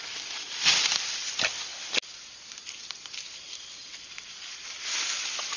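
Ripe rice stalks rustling and crunching as they are gathered and cut by hand, with a few sharp swishes in the first two seconds that break off abruptly, then softer rustling and small ticks, rising again near the end.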